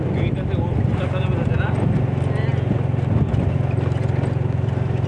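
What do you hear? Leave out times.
A road vehicle driving at speed: a steady low engine and road drone, heard from aboard the moving vehicle.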